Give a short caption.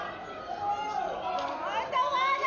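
Voices shouting and calling out on a rugby field.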